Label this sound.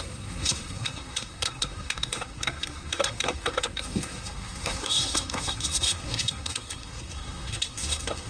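power tool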